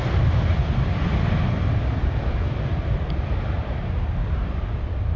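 Jet airliner engines running: a loud, steady rumble.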